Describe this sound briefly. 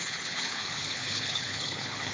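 Heavy diesel earthmoving machinery running under load: a low engine drone under a dense, steady hiss of working noise.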